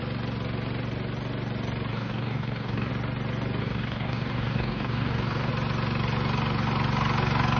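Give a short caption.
Small petrol engine of a DIY remote-controlled lawn mower running steadily, turning the mower's alternator.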